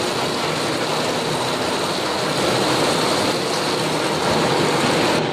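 Tap water running steadily into a stainless steel sink and splashing off a stainless steel mixer-grinder jar being rinsed under it. Near the end the sound turns duller.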